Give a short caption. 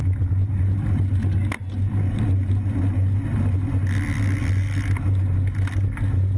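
Steady low wind rumble buffeting the microphone of a camera mounted on a road bicycle riding in a race pack at about 20 mph.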